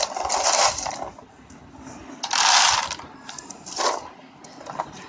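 Dry dog kibble poured from a plastic tub into a dish, the pellets rattling as they land. It comes in three pours: one through the first second, another about two and a half seconds in, and a short one at about four seconds.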